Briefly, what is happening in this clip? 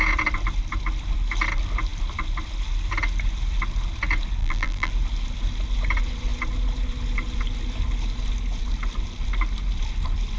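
Hobie 16 catamaran hull moving through choppy water under sail: a steady rush of water with frequent short splashes and slaps, over a deep rumble of wind on the microphone.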